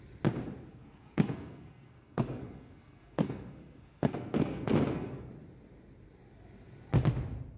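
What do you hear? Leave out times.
Aerial fireworks shells bursting: about eight sharp booms, each trailing off in a rolling echo.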